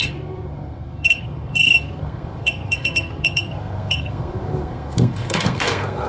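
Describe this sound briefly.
Bench DC power supply beeping as its voltage setting is adjusted.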